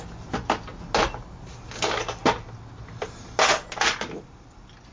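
A string of light, sharp clicks and knocks as tools and a clear plastic organizer box are handled on a workbench, some coming in quick pairs.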